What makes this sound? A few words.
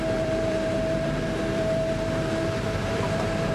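piling rig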